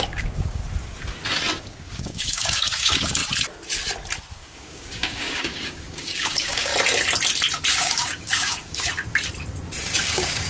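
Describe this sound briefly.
Water splashing and dripping.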